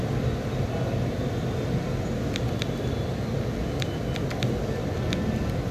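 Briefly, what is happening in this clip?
Steady low background rumble with a few faint clicks scattered through it.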